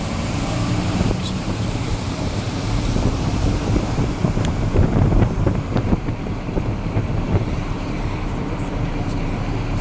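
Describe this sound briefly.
Outdoor wind buffeting the microphone, a low rumble that rises and falls, with faint indistinct voices under it.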